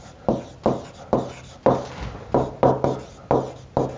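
Stylus writing on a tablet: about ten short, sharp taps and scrapes as letters are written, over a faint steady hum.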